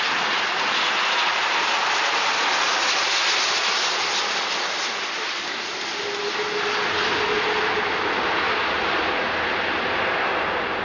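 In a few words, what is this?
jet airliner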